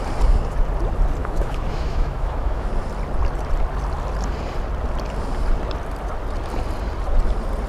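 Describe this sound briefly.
Shallow river water rushing and rippling close to the microphone, with a steady low rumble of wind on the microphone.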